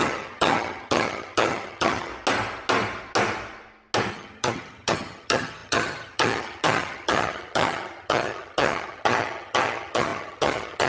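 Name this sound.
hammer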